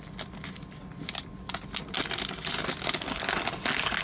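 A small clear plastic bag crinkling as fingers work it open and handle it: faint scattered crackles at first, then denser, louder rustling from about halfway through.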